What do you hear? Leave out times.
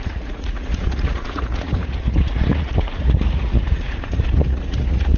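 Mountain bike ridden over a rocky trail, with a steady run of irregular rattles and knocks from the bike and tyres, over wind rumbling on the microphone.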